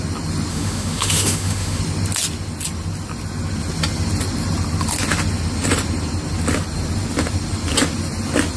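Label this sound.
cracker crunching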